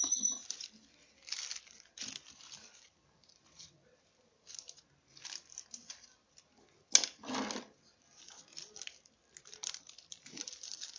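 Hands working potting soil and plastic nursery pots while transplanting moss rose seedlings: irregular rustles, crinkles and scrapes, with one sharp knock about six and a half seconds in.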